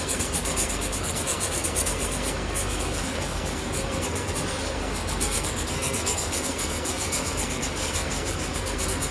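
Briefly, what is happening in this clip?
Coloured pencil scratching on paper in rapid back-and-forth strokes as an area is filled in.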